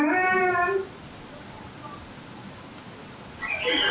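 A single drawn-out animal call, rising in pitch and ending about a second in, with a shorter call starting near the end.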